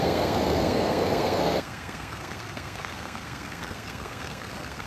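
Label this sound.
rain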